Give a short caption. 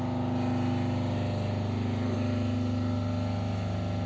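Alloy wheel straightening machine running with a steady motor hum as it turns a motorcycle wheel on its rollers.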